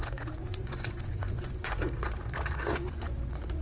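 Foil booster pack wrapper crinkling and tearing as it is opened by hand: a run of quick crackles, loudest about three seconds in.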